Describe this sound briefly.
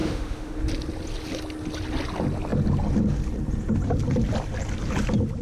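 A double-bladed kayak paddle is stroking through the water, its blades dipping and splashing on alternate sides at a steady paddling pace. Wind rumbles on the microphone underneath.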